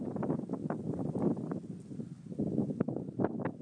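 Wind buffeting the microphone, with irregular crackles and rustling.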